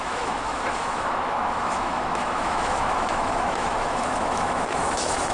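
Steady outdoor background noise with a low rumble and a few faint clicks.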